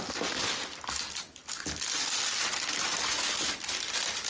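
Clear plastic protective film on a diamond painting canvas crinkling as it is laid back down and smoothed flat by hand, with a short lull about one and a half seconds in.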